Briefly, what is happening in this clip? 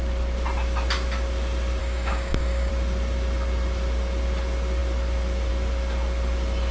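Light, irregular clicks and small knocks from a dumbbell being curled, over a steady low hum and a faint steady tone.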